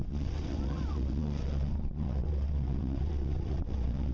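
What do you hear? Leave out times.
Boat under way at speed: a steady engine hum under water rushing and foaming along the hull, with wind buffeting the microphone.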